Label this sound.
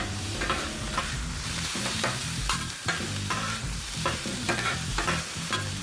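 griddle spatula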